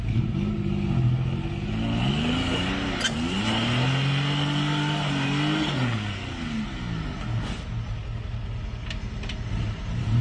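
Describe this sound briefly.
Straight-axle Toyota 4x4's engine revving up and down as the truck crawls through a mud hole.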